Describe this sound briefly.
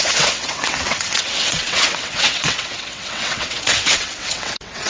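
Machete chopping and hacking at palm stems: irregular sharp chops, some close together, mixed with the crackle and rustle of dry fibrous stems and leaves being pulled and broken.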